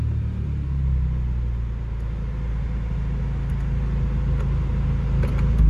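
2015 Honda Civic Si's 2.4-litre four-cylinder idling steadily with an exhaust silencer fitted, settled down after a dyno pull. A brief louder low surge comes near the end.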